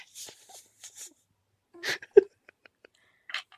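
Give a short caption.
A baby giggling and letting out high, wavering squeals in several short, breathy bursts, with an adult laughing along.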